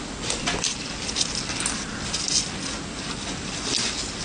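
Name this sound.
insects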